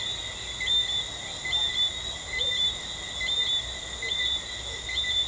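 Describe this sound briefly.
Caribbean treefrogs calling at night: many short, high chirps repeated again and again, more often as it goes on, over a steady high insect trill.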